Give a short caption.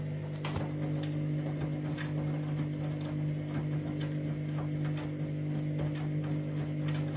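Front-loading washing machine turning its drum through the wash water during the main wash.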